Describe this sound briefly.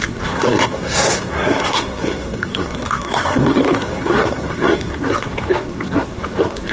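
Crunching and chewing of Takis rolled corn tortilla chips.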